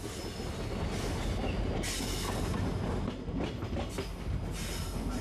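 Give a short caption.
A passenger train running on the rails, heard from an open coach window: a steady rumble with irregular wheel clicks over rail joints and points, and a thin high wheel squeal.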